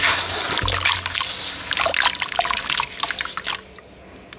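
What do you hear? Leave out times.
Hands squishing and mashing soft crumbled powdery pieces in a bowl of water: continuous wet splashing and sloshing with many crackly squelches.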